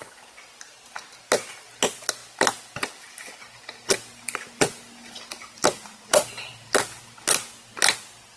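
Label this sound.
slime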